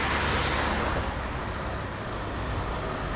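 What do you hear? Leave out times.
Street traffic.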